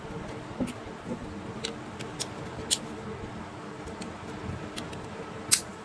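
Scattered small clicks and taps of a mobile phone and repair tools being handled, about five of them, the sharpest near the end, over a faint steady hum.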